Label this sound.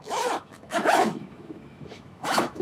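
zipper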